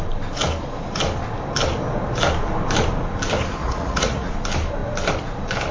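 Kitchen knife sawing back and forth along a piau fish fillet on a wooden chopping block, working the flesh off the skin: a steady run of short scraping strokes, about two or three a second.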